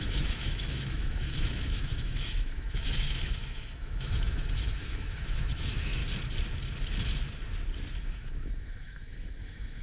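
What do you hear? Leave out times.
Wind buffeting the microphone as a snowboard rides down a snow slope.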